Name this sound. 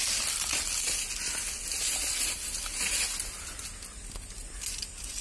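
dry leaves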